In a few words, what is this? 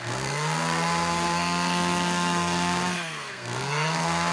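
brush cutter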